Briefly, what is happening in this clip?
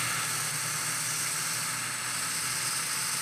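Small motor running steadily, spinning an engine valve while abrasive paper is held against the valve head, with a dry sanding hiss over the hum. The sanding scrapes carbon deposits off the valve to even out its surface.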